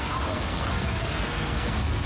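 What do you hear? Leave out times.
Steady rush of water from a man-made waterfall, over a low rumble.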